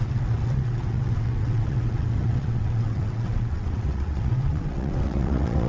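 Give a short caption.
Dodge Charger Scat Pack's 392 HEMI V8, heard from inside the cabin, running steadily at highway cruise with a low drone.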